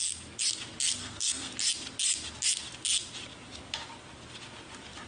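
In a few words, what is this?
ratchet wrench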